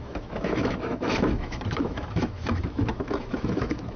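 A cardboard card box being handled and its plastic wrap crinkling: a run of irregular rustles and small knocks, with one sharp click about a second in.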